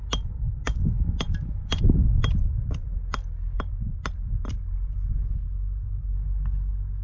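A hammer striking a stone block with sharp, evenly spaced blows, about two a second, that stop about four and a half seconds in. A steady low rumble lies underneath.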